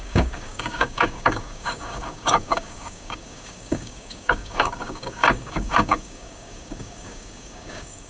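Handling noise: a dozen or so sharp clicks and knocks as the camera is picked up and moved about, stopping about six and a half seconds in.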